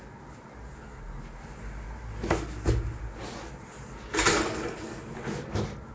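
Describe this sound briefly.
Handling noises from a person in a bear costume settling at a counter.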